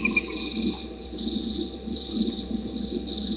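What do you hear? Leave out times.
Night-time bush chorus: insects chirp steadily and frogs call continuously.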